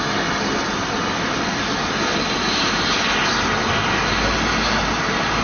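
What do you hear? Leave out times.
Merchant Navy class Pacific steam locomotive standing in steam on a turntable, giving off a steady hiss of steam while it is slowly turned.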